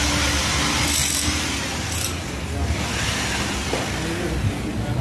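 A steady low machine hum, with two brief hissing bursts in the first half.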